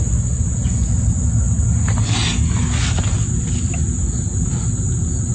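Crickets trilling steadily in the background over a low, even rumble, with a faint brief scrape about two seconds in.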